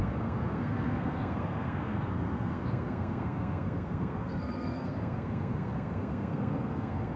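Steady low rumble of a Southwest Airlines Boeing 737's jet engines at taxi power, with a few faint bird chirps over it.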